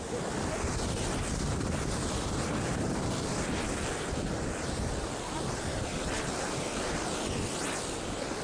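Wake waves from a passing ship surging and breaking over a riverside jetty and fence, washing over small boats, with wind buffeting the microphone.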